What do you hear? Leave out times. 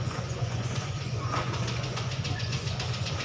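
Steady low hum of a docked passenger ship's engines running before departure.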